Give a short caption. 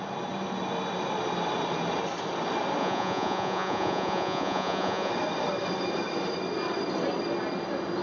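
Houston METRORail light-rail train pulling into the platform and slowing as it passes.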